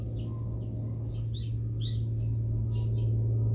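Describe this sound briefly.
Small songbirds chirping rapidly and continuously, many short overlapping calls, with a steady low hum underneath.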